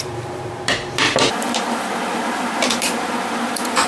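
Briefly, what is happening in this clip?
Irregular light knocks and clicks from hands handling a driftwood stick on a tabletop while knotting jute twine onto it.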